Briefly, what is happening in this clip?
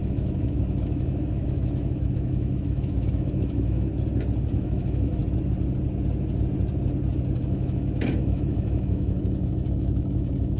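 1968 Dodge D300 tow truck's engine running steadily at a low, even pace.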